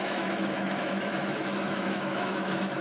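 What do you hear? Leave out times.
Lännen backhoe loader's engine running steadily while its toothed bucket scrapes and breaks up a thick ice sheet on a grass pitch, throwing up ice chips.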